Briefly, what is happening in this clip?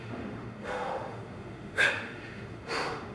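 A person breathing hard from exertion.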